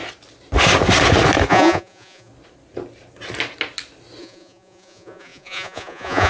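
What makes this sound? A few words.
packing bag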